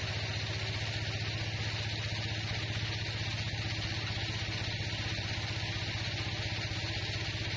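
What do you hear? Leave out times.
Band sawmill running and cutting a large log, a steady low motor hum with an even hiss from the blade in the wood.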